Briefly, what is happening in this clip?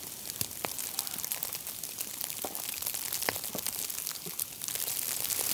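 Rain falling, a steady hiss with scattered sharp ticks.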